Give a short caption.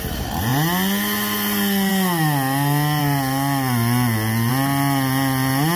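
Small two-stroke chainsaw cutting into an upright log, its engine pitch swinging up and down over and over as the throttle is worked, and falling away toward idle a few times before revving up again.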